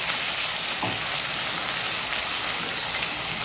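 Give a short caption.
Sliced onions, garlic and tomatoes sizzling in hot mustard oil in a wok, stirred with a metal spatula.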